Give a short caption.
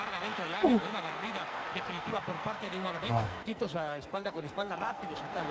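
A football commentator's voice talking continuously from the match broadcast, fairly quiet.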